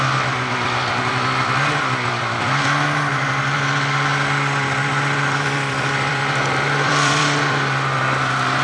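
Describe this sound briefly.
Snowmobile engine running at a steady pitch, with several small dips and rises in revs.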